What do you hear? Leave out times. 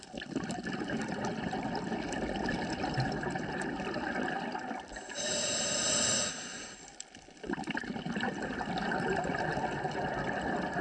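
Scuba diver's regulator breathing underwater.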